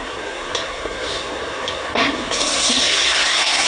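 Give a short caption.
A single metal clank.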